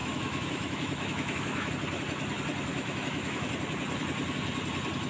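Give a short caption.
Concrete mixer's engine running steadily while the drum turns, mixing wet concrete.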